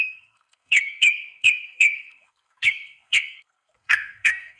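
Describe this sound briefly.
Yellow-vented bulbul (trucukan) singing: short warbled phrases one after another with brief gaps.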